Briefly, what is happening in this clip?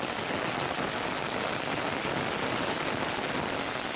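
Heavy downpour: a steady, dense hiss of rain hitting the paved path and the trees, with crackling drops on an umbrella overhead.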